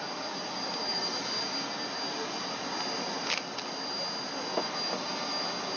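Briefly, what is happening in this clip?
Steady machine noise, an even hum and hiss with a constant high whine, with a few short sharp crinkles or clicks scattered through it.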